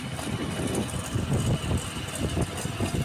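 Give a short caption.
A motorcycle running, with loud, uneven low rumbling and hiss.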